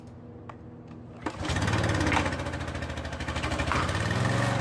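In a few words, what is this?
pressure washer engine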